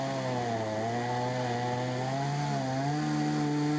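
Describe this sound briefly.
Off-road vehicle engine running hard at high revs, its pitch rising and falling as the throttle works.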